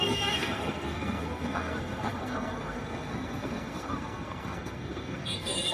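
Busy street traffic noise, with a vehicle horn sounding in the first second and again just before the end, and voices in the background.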